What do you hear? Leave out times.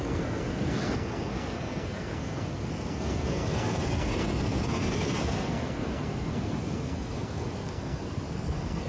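Surf breaking and washing up the beach, with wind rumbling on the microphone.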